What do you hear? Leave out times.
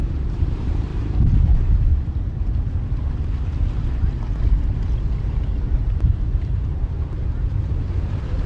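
Wind buffeting the microphone: a low rumble throughout.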